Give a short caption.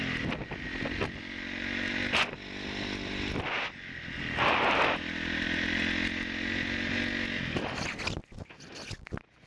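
Dirt bike engine revving up and down through the gears while riding, with water splashing as it ploughs through flooded track.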